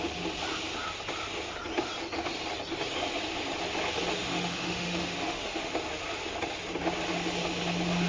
Sasino, summerhouse at Malinowa Road, kitchen - appliances
kitchen appliances in operation - fridge compressor, coffee machine, inductive stove (sony d50)